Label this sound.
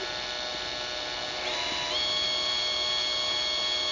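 drill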